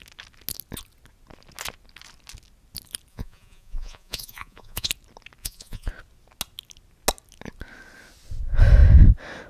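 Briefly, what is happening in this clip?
ASMR mouth sounds close into a lavalier microphone: a long run of sharp, wet mouth clicks and lip pops. These are broken by a few breathy puffs of air onto the mic.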